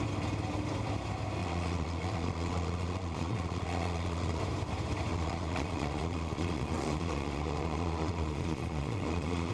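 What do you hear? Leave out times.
Dirt modified race car's V8 engine running at low, steady speed, heard from inside the cockpit, with the engines of the surrounding pack mixed in.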